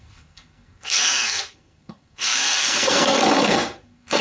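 Ryobi cordless drill run in three short bursts, the last the loudest, as a small bit is pressed into glazed ceramic wall tile.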